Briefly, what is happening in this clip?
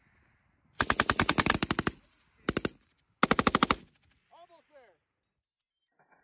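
Belt-fed machine guns, an M240B and an M249 SAW, firing.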